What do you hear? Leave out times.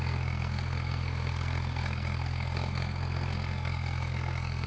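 Vintage Ford tractor engine running at a steady speed while pulling a tine cultivator, a constant low drone that does not change in pitch.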